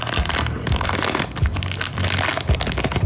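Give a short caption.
Wax-paper wrapper of a 1991 Score hockey card pack crinkling and tearing in irregular crackles as it is peeled open and the cards are slid out.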